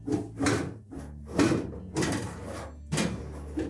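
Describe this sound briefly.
GE dryer drum knocking and scraping against the cabinet as it is lifted by its belt and worked onto the rear bearing: a string of about eight irregular clunks and scrapes as the drum shaft is seated.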